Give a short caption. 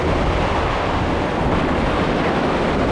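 Sea surf breaking and washing over a rocky shoreline, a steady rush that swells and eases with the waves, with wind buffeting the microphone.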